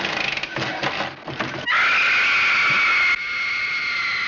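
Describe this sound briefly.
Power drill whining as it bores through a wooden door.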